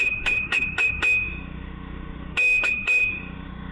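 An iron horseshoe knocked against a steel fence post: a quick run of about five ringing metal clanks, then three more about two and a half seconds in, each leaving a high ringing note. A walk-behind tractor's engine runs steadily in the background.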